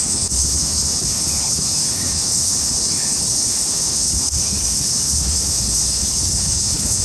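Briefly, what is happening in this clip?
Cicadas droning in a steady chorus, with a few faint bird chirps and a low rumble underneath at times.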